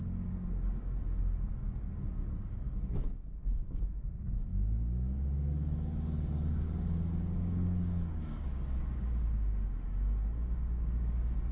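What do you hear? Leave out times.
Mazda3 Turbo's turbocharged four-cylinder engine and tyres heard from inside the cabin while driving: a steady low rumble.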